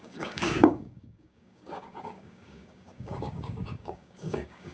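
Rottweiler panting and mouthing a football in several short bursts, the loudest just under a second in, with a brief lull after it.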